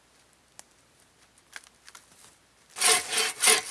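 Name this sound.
hand saw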